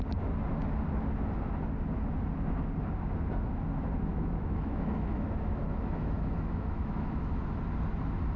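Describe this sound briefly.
Keisei Line commuter train running along the track, heard from inside the carriage.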